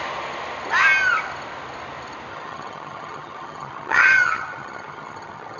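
An animal's harsh screeching call, twice, about three seconds apart, each about half a second long with a rising-then-falling pitch. The owner takes it for a fox or a coyote in distress. A broad background noise fades away during the first second.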